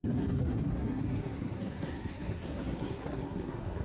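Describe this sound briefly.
Wind buffeting the microphone over a running motorcycle on the move.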